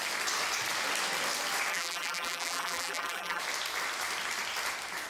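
Theatre audience applauding after a sung number, dense steady clapping that begins to die away near the end.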